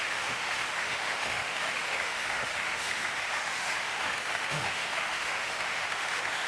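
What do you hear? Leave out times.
Studio audience applauding steadily throughout.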